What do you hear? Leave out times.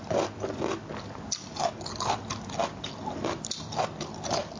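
A person biting and chewing whole peeled garlic cloves: many quick, irregular crisp crunches mixed with wetter chewing sounds.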